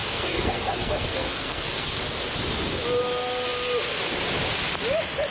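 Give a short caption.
Waterfall pouring down onto the man and the camera.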